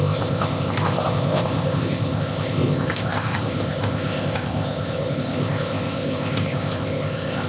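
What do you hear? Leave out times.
A steady low machine hum with a few faint clicks over it.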